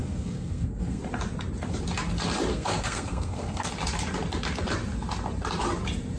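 Fiberglass cast tape crackling as it is pulled off the roll and wrapped around a leg: a run of short, irregular crinkly clicks, the loudest near the end.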